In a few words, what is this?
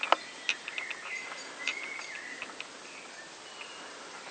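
footsteps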